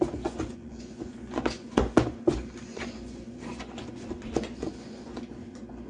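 Plastic parts of a Mainstays three-tier plastic cart clicking and knocking as the top piece is pressed and snapped into place by hand. The taps come irregularly, with the loudest cluster about two seconds in.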